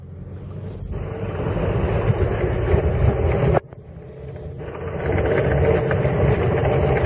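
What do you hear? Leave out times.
Cabin sound of a VAZ-2120 minivan driving on a rutted dirt track: its engine is running and its mud tyres are rolling in a steady low drone.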